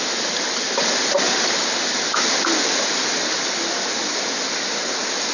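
Steady rush of a fast-flowing stream, with four light clinks of a steel ladle against a steel plate as coconut paste is scraped into a pot, about a half to two and a half seconds in.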